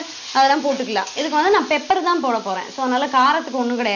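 Diced vegetables stir-frying over a very high flame in a stainless steel kadai, stirred and scraped with a steel slotted spatula, under a woman's talking voice.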